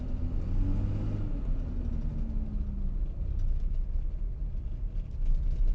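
Dodge RAM 2500's Cummins inline-six turbo diesel heard from inside the cab while driving: a steady low rumble, with a humming tone that fades out about three seconds in.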